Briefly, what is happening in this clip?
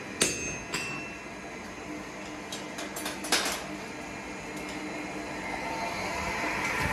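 Hand hammer striking a red-hot axe blank on a steel anvil.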